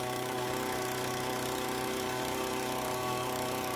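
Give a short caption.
Two-stroke 26cc engine of a Grip 265 brush cutter being pull-started.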